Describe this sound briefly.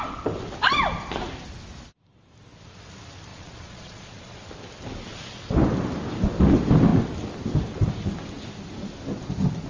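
Thunderstorm.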